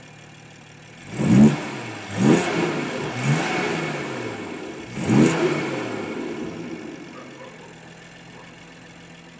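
BMW M340i's 3.0-litre turbocharged inline-six, fitted with a DO88 carbon fibre intake, blipped from idle four times in quick succession, each rev rising and falling, the first the loudest. After the last blip it settles back to a steady idle.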